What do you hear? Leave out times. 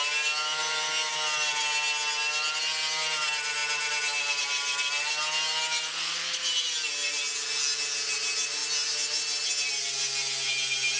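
Electric angle grinder with a wire wheel brush scrubbing the painted metal grille of a 1953 Ford F100 pickup, stripping paint and rust to bare metal. A steady motor whine whose pitch wavers and dips as the brush is pressed on, over a scratchy hiss of wire on metal.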